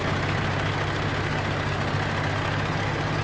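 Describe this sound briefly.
Semi-truck's diesel engine running with wind and road noise on a camera mounted outside the cab as the truck moves.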